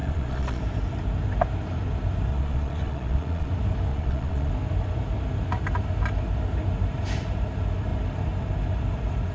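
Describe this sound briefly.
Scattered light clicks and knocks of an inverter's metal casing being handled and worked apart.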